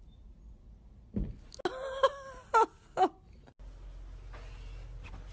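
Four or five short, high-pitched animal cries in quick succession, about a third of the way in. After that comes a steady low hum with a few faint clicks.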